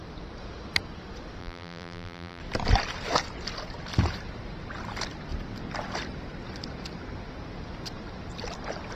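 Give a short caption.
Water splashing and sloshing beside a kayak as a hooked fish thrashes at the surface and is reached for by hand, with scattered sharp splashes and knocks.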